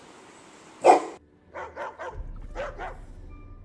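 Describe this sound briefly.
Dogs barking in turn, a grey Neapolitan mastiff and a white poodle among them: about a dozen barks, some single and some in quick pairs.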